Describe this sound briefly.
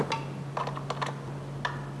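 Scattered light clicks and taps of hard plastic parts as a black plastic air intake housing is set in place and screwed down, over a low steady hum.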